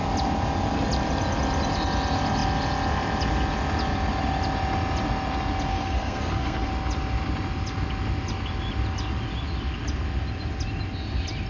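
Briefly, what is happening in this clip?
Push boom sprayer's pump running with a steady hum as the boom sprays, with small birds chirping in short high notes.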